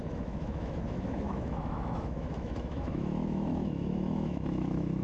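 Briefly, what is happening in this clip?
Enduro motorcycle engine running and revving, its pitch rising and falling repeatedly.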